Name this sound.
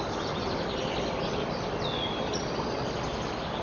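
bird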